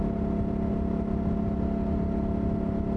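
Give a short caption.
Honda Africa Twin 1100's parallel-twin engine running steadily at motorway cruising speed on its stock exhaust, with a low rush of wind underneath.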